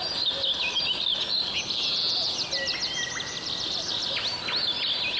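Several songbirds singing at once in an early-morning dawn chorus: a dense run of quick high chirps and trills, with one longer held whistle about halfway through.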